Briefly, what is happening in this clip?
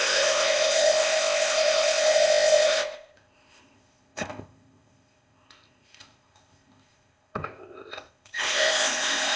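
Cordless drill-driver running screws into a motorcycle engine's aluminium side cover.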